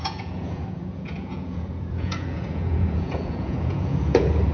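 Metal tyre lever and wheel rim clicking and knocking as a motorcycle tyre is levered onto the rim on a tyre changer: two quick clicks at the start, one about halfway, and a sharper, louder one near the end. A low hum underneath grows louder after a couple of seconds.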